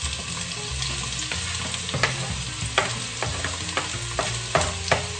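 Chopped onions sizzling as they go into hot olive oil in a pot. A wooden spoon scrapes them off a plastic cutting board, with several sharp knocks in the second half.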